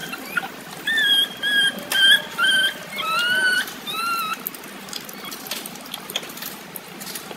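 Young puppy whimpering: a quick run of about seven short, high whines over a few seconds, one of them longer and wavering, then a single whine again near the end.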